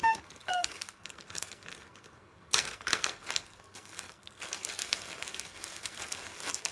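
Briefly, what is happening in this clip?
Plastic zip-top bag and plastic-wrapped bread slices crinkling as they are handled, the slices taken out of the bag.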